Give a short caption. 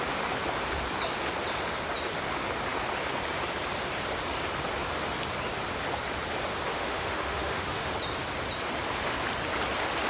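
Waterfall, water rushing steadily.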